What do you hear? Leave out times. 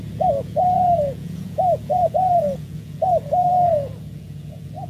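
Spotted dove cooing: repeated phrases of two or three hoarse, arching coos, with short gaps between phrases, over a low steady rumble.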